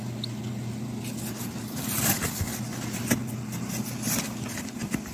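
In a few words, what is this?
chick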